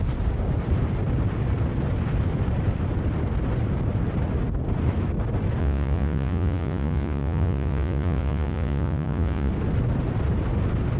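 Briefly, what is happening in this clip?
Steady wind rush over the microphone on a moving Kawasaki Ninja 400 ABS motorcycle at road speed.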